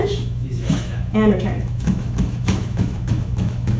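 Two short bursts of a person's voice in a room, then a few soft, irregular taps.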